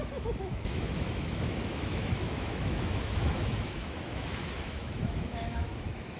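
Rough sea surf surging into a narrow rock channel and breaking against the cliffs in a continuous wash of noise, loudest about two and a half to three and a half seconds in. Wind rumbles on the microphone throughout.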